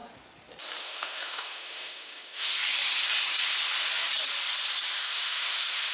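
Marinated flank steak sizzling on a stainless flat-top griddle as it is turned with tongs. The steady sizzle starts suddenly about half a second in and grows louder about two seconds later.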